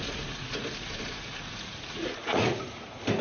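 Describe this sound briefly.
Frying sizzle from cooked tapioca and onion tempering in a steel pan.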